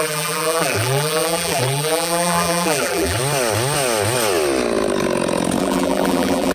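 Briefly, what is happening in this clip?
Holzfforma G666 two-stroke chainsaw, a clone of the Stihl 066/MS660, running at high revs while cutting logs on its factory carburettor setting. The engine pitch repeatedly dips and climbs back as the chain loads up in the wood and frees again.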